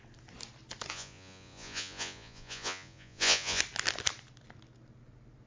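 Clear plastic zip-top bag holding a wax melt crinkling as it is handled, a series of sharp crackles that are thickest about three and a half seconds in and stop shortly after.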